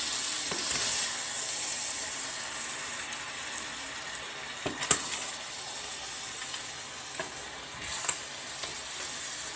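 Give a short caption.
Pot of affang soup sizzling on the hob while it is stirred.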